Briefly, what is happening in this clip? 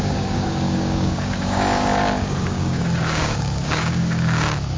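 KTM 1290 Super Duke R's V-twin engine heard on board at track speed, with heavy wind and road rush.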